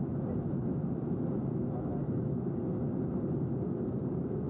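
Steady cabin noise inside an Airbus A220-100 in flight on descent. Its Pratt & Whitney PW1500G geared turbofans and the airflow make a dense, even rumble, heard from a window seat over the wing, with a faint steady hum running through it.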